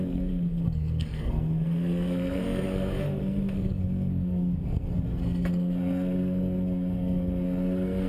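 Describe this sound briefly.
Audi DTCC touring race car's engine heard from inside the cockpit while lapping a track, its pitch climbing under acceleration and dropping off into corners several times over.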